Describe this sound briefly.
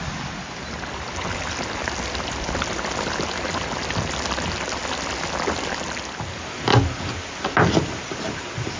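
Chef's knife chopping garlic cloves on a wooden cutting board.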